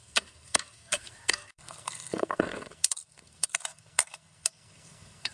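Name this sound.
mortar and pestle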